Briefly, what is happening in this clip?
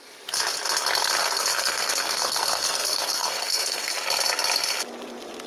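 A few faint clicks.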